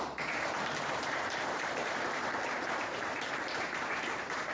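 Audience applauding, breaking out suddenly a moment in and keeping up steadily.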